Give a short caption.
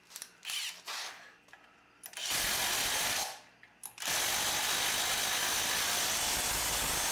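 Cordless impact driver running in the bolt that holds a golf cart engine's factory clutch on its shaft. A few short clatters come first.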